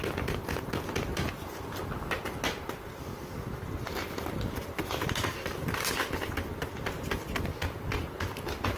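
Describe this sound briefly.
Silicone pop-it fidget toy bubbles being pressed, a fast run of small popping clicks that comes in several bursts with short pauses between.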